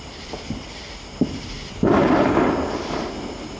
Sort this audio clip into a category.
Sound effects > Other